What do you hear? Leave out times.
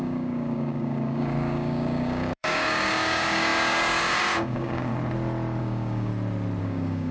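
Aston Martin Vantage GT4's V8 engine heard from inside the cockpit at racing speed. Its pitch falls in steps through downshifts as the car brakes for a slow corner.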